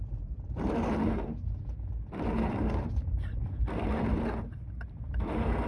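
Skoda Fabia's rear-window washer pump whirring in four short bursts of about a second each as it squirts fluid backwards. The car's engine and road noise run low underneath.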